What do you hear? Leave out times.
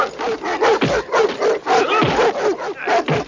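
Dogs barking repeatedly amid shouting human voices.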